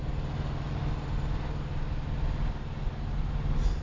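Steady low rumble of a diesel engine idling close by.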